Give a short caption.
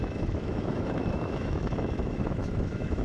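Motor fishing boat running steadily under way, its engine noise mixed with water rushing along the hull and wind on the microphone.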